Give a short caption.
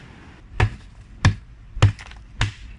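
A hand digging tool chopping into hard, stony earth.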